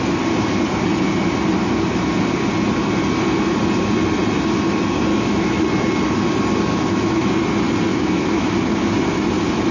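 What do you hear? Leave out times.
Side-loader garbage truck's engine running loud and steady at raised speed.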